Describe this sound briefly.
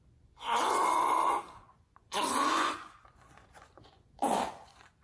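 Thick slime squelching as it is squeezed out of the cut neck of a rubber balloon.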